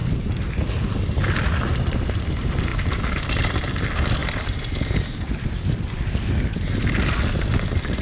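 Wind buffeting the microphone of a mountain biker descending fast, a steady low rumble with stretches of higher hiss from the tyres on the trail, about one, three and seven seconds in.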